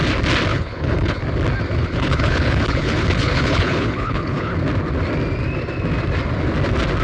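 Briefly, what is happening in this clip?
Wooden roller coaster train rattling and rumbling fast along its timber track, with heavy wind buffeting the microphone and riders screaming again and again.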